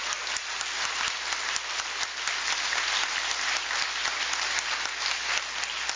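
Audience applauding: many people clapping at once, steadily.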